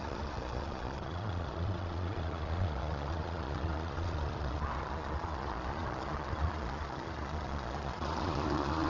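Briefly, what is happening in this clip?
Iveco Daily's 2.3-litre diesel engine idling steadily.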